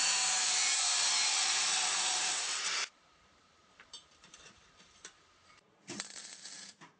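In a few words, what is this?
angle grinder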